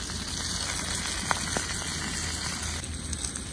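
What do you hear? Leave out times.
Fish frying in a pan on a portable gas camping stove.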